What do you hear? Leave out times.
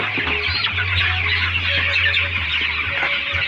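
A large flock of 20-day-old broiler chickens calling together: many overlapping high-pitched calls in a continuous, steady din.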